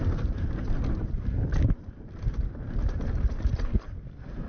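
Mountain bike riding fast down a dirt singletrack: wind buffeting the microphone over the rumble and rattle of tyres and bike on the rough trail, with a sharp clack about two seconds in.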